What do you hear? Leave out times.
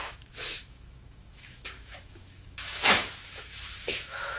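Rustling, crumpling and knocking of clothes and belongings being rummaged through and moved about by hand, in irregular bursts with a few sharp thuds.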